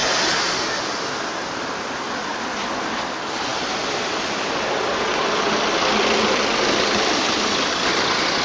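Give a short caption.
Steady rushing road noise of a moving vehicle or passing traffic, slowly getting louder.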